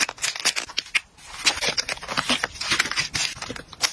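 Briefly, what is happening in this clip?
Thin clear plastic snack bags crinkling and crackling as they are handled and packed, with irregular sharp clicks and taps from long acrylic nails on the plastic.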